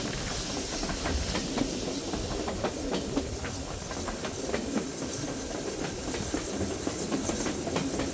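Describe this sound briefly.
Steam train running along the track.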